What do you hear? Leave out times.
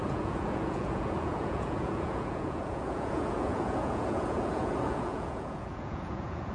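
Steady cabin noise of a Boeing 777-200LR airliner in flight.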